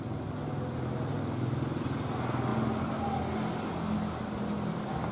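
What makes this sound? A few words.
train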